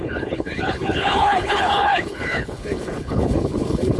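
Shouts and calls from players and onlookers across an outdoor pitch, loudest about a second in, over wind rumbling on the phone's microphone.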